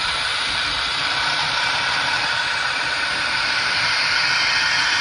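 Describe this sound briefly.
Z scale model trains running on the layout.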